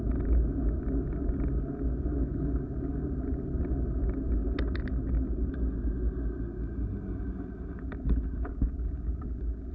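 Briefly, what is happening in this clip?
Steady low rumble of riding along a paved path.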